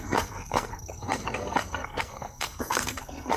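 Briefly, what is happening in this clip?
Close-miked eating: chewing and crunching mouthfuls of rice with dal curry, fried chayote and dry fish, with short clicks of a steel spoon against a wooden plate. A few louder chewing bursts stand out.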